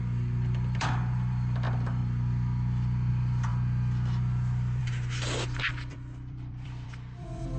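Small electric space heater running with a steady low hum, its control knob clicking as it is turned. About five and a half seconds in there is a louder click and the hum drops.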